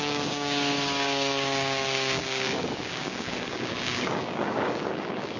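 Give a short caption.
Aerobatic biplane's propeller engine droning overhead, its pitch sliding slowly downward as it passes.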